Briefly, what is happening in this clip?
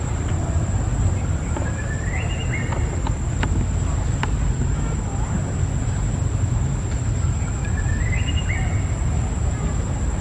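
Forest ambience dominated by an insect's steady, high-pitched drone.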